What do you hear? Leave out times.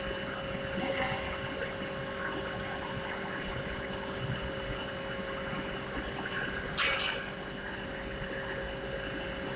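450 kW one-ton induction melting furnace running under power while melting copper: a steady electrical hum with constant high tones over a noise haze.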